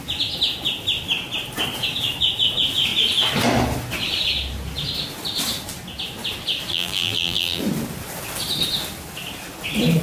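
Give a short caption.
Ducklings peeping almost without pause, in quick high runs of peeps.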